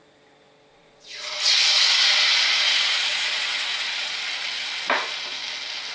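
Batter-coated chapati pieces dropping into hot oil and sizzling, starting suddenly about a second in and slowly settling. One sharp click near the end.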